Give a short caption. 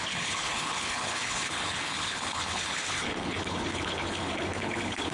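Salmon fillet sizzling in a grill pan.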